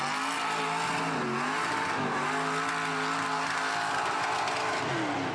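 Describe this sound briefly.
Lifted mud trucks' engines revving hard.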